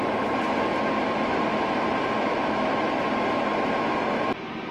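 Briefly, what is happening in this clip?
Steady drone of industrial machinery.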